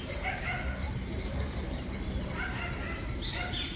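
Birds chirping and calling in the background, short scattered chirps over a low rumble.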